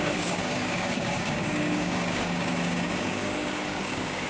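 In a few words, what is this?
cable tie machine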